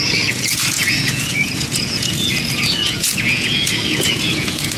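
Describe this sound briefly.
Small fire of dry twigs and leaves crackling with scattered sharp snaps, and dry sticks rustling as they are laid on it. Birds chirp in the background.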